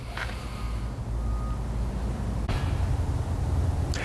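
Truck engine idling: a steady low rumble that grows slowly louder, with a faint click about two and a half seconds in.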